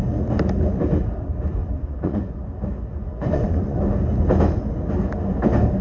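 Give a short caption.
Meitetsu Bisai Line electric train running along the track, heard from inside the cab: a steady low rumble with sharp wheel clacks at irregular intervals.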